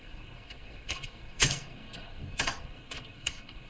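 Computer keyboard being typed on: several separate keystroke clicks at an uneven pace.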